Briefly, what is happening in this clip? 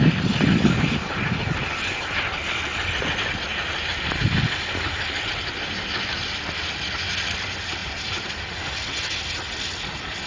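Steam-hauled passenger train running past at a distance, its wheels clicking steadily over the rail joints, with wind gusting on the microphone.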